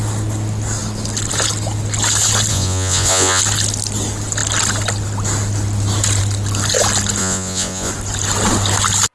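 A white-tailed buck moving and splashing at the water's edge right by a trail camera, with irregular wet splashes and sharp clicks over the camera's own steady low hum. The sound cuts off suddenly near the end.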